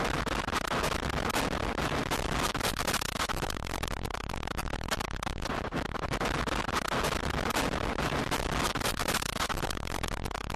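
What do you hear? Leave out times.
Wind of an EF3 tornado blowing hard in a continuous rushing noise, with flying debris clattering and striking throughout.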